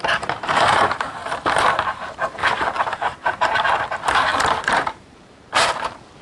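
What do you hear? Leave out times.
Clear plastic packaging crinkling and scraping as small plastic toy parts are worked loose from their tray, with several sharp plastic clicks as the pieces snap free and are set down on a table.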